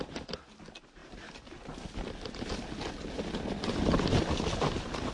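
Mountain bike riding down a rough trail: tyres running over loose rock and the bike rattling with many small knocks, with wind on the microphone. It grows louder about one and a half seconds in.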